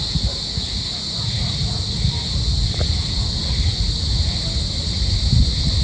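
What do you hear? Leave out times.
Steady, high-pitched chorus of crickets or similar insects.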